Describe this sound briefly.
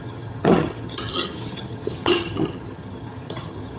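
Metal spoon clinking and scraping against a ceramic bowl while eating: irregular sharp taps, some with a short ring.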